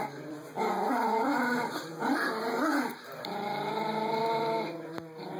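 Yorkie-Pomeranian mix puppies growling in a tug-of-war over a rope toy. A run of short growls comes first, then a longer steady growl about three and a half seconds in.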